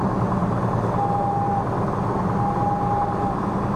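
Piper PA-46 Malibu's engine and propeller running steadily, heard inside the cockpit. Two steady beeps of one pitch sound over it, about a second in and again near three seconds, the second one longer.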